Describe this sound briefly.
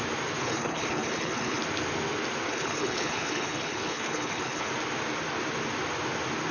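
A cricket chirping in a steady, fast-pulsing high trill.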